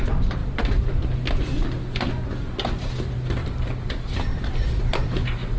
Miaoli Station, 苗栗縣苗栗市 - To export direction
Walk at the station, Footsteps, from the station platform to export direction
Miaoli City, Miaoli County, Taiwan